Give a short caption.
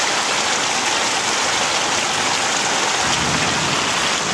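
Heavy rain pouring steadily onto pavement and trees, a dense, even hiss of drops.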